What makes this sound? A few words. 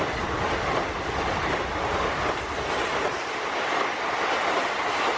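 train horn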